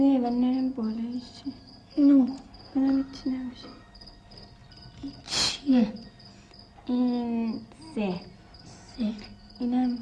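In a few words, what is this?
insect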